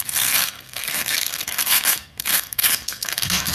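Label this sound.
wrapper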